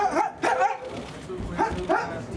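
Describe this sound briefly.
A boxer's sharp breaths and grunts, one after another as he throws punches while shadowboxing.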